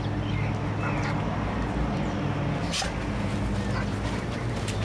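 Rottweiler whining softly, then giving one short, sharp bark about three seconds in.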